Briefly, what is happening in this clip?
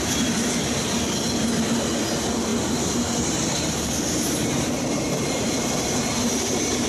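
Freight train cars rolling past at close range: a steady rumble and clatter of steel wheels on the rails, with a steady high wheel squeal over it.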